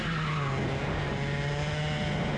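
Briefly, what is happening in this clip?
Old IAME two-stroke kart engine at racing speed, its pitch falling as the kart slows into corners and climbing again as it accelerates out, several times over.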